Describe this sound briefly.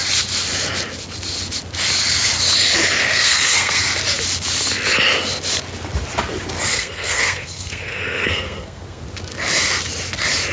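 Scribbling on paper.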